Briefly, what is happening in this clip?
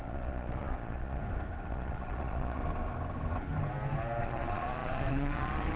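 Honda NS250R's two-stroke V-twin engine pulling under throttle.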